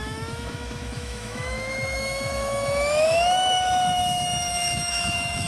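Electric ducted fan of a TRS-2 RC jet whining on its takeoff roll, at full power for takeoff. The pitch climbs steadily for about three and a half seconds, then holds level.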